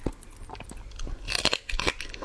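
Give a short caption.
Close-up eating sounds of a crab being bitten and chewed: its shell and legs crack in many sharp, irregular crunches, with chewing in between.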